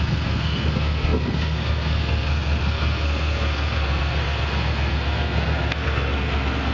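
A tractor engine running steadily at a constant speed, an even low drone with no revving.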